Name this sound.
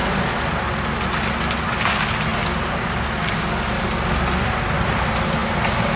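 wood chipper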